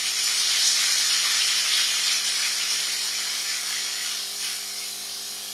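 Audience applause that comes in as the talk pauses, then slowly dies away over several seconds.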